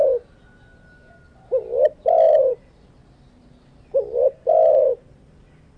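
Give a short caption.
Spotted dove cooing.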